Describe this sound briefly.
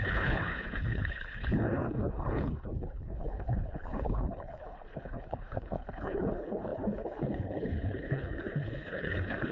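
Water rushing and gurgling over a submerged camera as it moves through shallow sea water: a steady, muffled wash with no let-up.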